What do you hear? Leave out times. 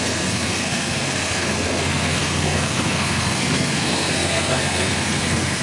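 Automatic blanket hemming machine running.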